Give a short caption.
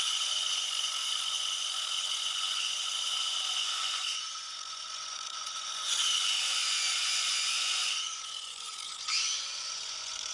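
Cordless angle grinder running at a steady high whine, its disc grinding into the bike's metal motor mount. The whine and level dip several times as the disc eases off and bites again.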